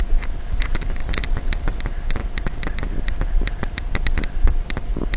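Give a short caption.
Stiff brush scrubbing a tyre and wheel rim: quick, scratchy strokes that come in uneven bursts, with a faint steady hum underneath.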